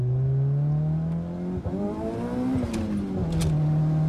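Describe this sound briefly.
Turbocharged Honda D16 SOHC four-cylinder of a Civic ESi, heard from inside the cabin, revving up steadily under hard acceleration.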